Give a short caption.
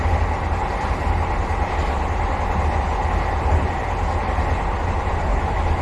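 Vande Bharat Express electric trainset running along the track, heard from inside the driver's cab: a steady low rumble of wheels and running gear that does not let up.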